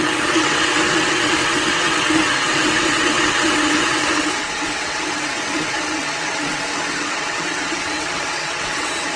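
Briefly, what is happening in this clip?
Anycubic i3 Mega FDM 3D printer running a print: a steady whir of its cooling fans, with the stepper motors humming and wavering in tone as the print head and bed move.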